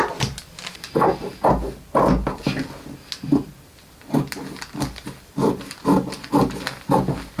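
Scissors cutting through pinned cotton gingham and its paper pattern, a run of short crunching snips about twice a second.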